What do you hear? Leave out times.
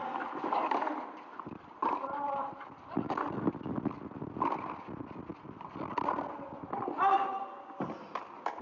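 Tennis balls struck by racquets in rallies on a clay court: sharp hits, some in quick runs, over background voices.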